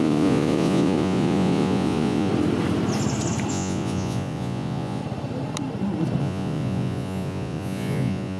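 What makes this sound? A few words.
vehicle engine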